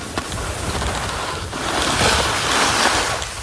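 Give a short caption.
Skis sliding and scraping over packed snow, with wind rushing over the microphone, while skiing downhill.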